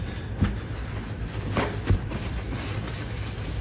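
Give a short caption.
A cleaning brush scrubbing carbon off a solvent-soaked part of a semi-auto shotgun: a faint, steady scratchy rubbing made of quick repeated strokes.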